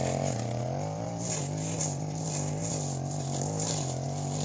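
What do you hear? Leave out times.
Backpack brush cutter engine running while its blade cuts through grass and weeds, its pitch wavering up and down as the load changes.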